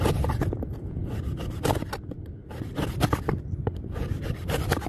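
Scraping and rubbing with irregular sharp clicks and knocks, like something being handled or worked by hand.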